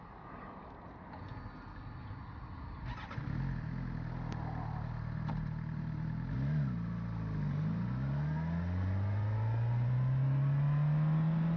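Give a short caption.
Suzuki GSX-R 750 K9's inline-four engine heard from the rider's seat as the bike pulls away.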